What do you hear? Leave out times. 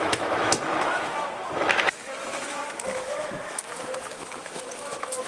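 Men's voices calling and shouting, too indistinct to make out.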